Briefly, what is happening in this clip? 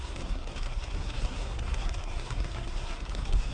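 Heavy rain hitting a car's windshield and roof over a steady low tyre and road rumble from a 2010 Toyota Camry driving on a wet highway, heard from inside the car.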